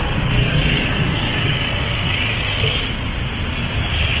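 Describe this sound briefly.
Passing road traffic: a box truck, an SUV and motorcycles driving by close at hand, their engines and tyres making a steady low noise.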